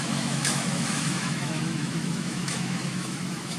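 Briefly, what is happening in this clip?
People talking over a steady low motor hum, with a couple of sharp clicks.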